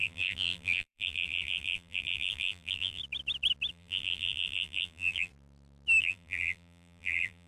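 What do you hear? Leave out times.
Small bird chirping and trilling in short, high-pitched phrases repeated many times, with brief pauses between them.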